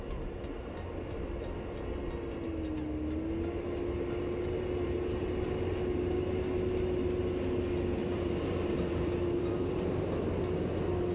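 Large farm tractor pulling a multi-furrow plough through the soil, its engine running steadily under load and growing louder as it approaches and passes close by. A steady whine runs through it and dips briefly in pitch about three seconds in.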